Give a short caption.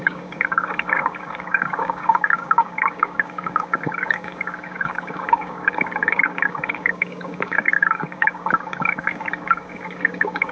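Stream water trickling and bubbling, heard underwater through a GoPro in its waterproof housing: a dense, continuous patter of small bubbling pops over a faint steady low hum.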